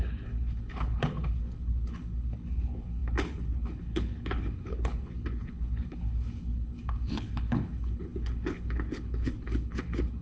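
Plastic air filter cover of a Powermate 1850 portable generator being pressed and worked back into place by hand: irregular clicks, taps and scrapes, with one sharper knock about three-quarters of the way through, over a steady low hum.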